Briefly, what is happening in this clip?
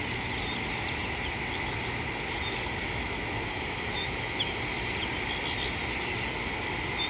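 Bush savanna ambience: a steady low rumble and hiss under a constant high thin hum, with scattered short bird chirps throughout.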